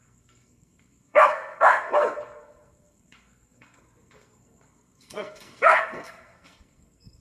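A dog barking: three sharp barks in quick succession, then a pause and two more barks.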